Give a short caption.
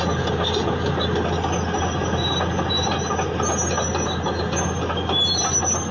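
Steady mechanical noise with scattered high-pitched squeals.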